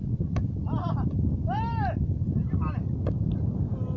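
Wind rumbling steadily on the microphone, with men calling out across an open football game; one long shout rises and falls about two seconds in, with shorter calls around it and a few sharp clicks.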